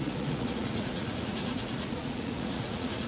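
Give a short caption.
Pen scratching on paper as someone draws, in runs of quick short strokes.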